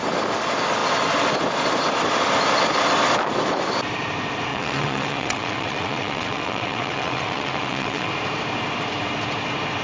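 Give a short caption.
Tractor engine and potato harvester machinery running, steady and mechanical.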